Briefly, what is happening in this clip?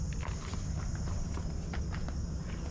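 Footsteps on gravel: a scatter of light crunches and clicks over a low, steady rumble.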